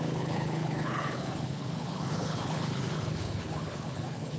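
A motor vehicle's engine humming steadily, then fading away about a second in.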